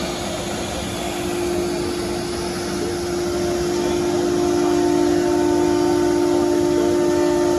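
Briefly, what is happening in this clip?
CNC router spindle running under cutting load as it mills through a melamine-faced board: a steady whine over the rushing air of its dust extraction.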